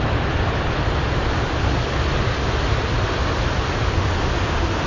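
Steady rushing of a fast mountain river running white over rocks, a continuous even roar.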